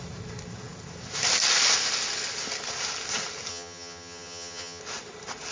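Branches and vines rustling and scraping against the shelter's wooden poles as they are pulled and worked through the frame, with one loud rustling burst about a second in and a few light twig snaps and clicks after it.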